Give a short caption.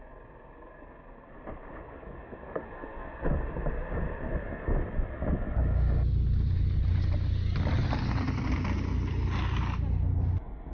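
A mountain bike's tyres rolling over loose gravel and rock, with scattered crunches and clicks.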